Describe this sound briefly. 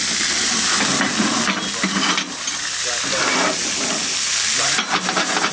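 Finely chopped onion sizzling in hot oil in a cast iron skillet, a steady frying hiss.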